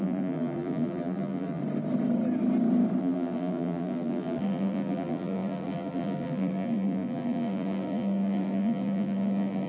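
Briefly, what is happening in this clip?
Small wooden boat's engine running steadily under way, an even drone that holds the same pitch throughout.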